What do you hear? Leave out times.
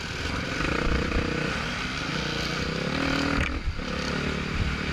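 Off-road motorcycle engine running under the rider, revving up and down on the throttle along a rough trail. Several sharp knocks cut through it as the bike jolts over the ground.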